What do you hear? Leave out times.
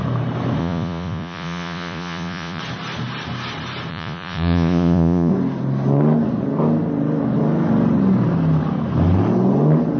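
Diesel engines of Ram pickup trucks.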